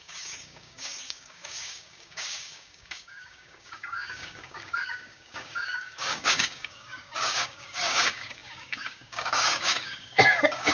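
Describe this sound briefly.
A large knife shaving thin slices off a green banana stem.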